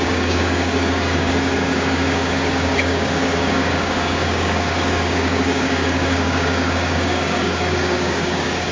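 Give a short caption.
Steady hum of a powered-up 2000 Okuma MX55VA vertical machining centre standing idle, not cutting.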